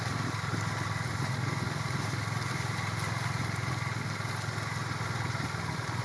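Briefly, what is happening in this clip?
Small motorcycle engine running steadily while riding along.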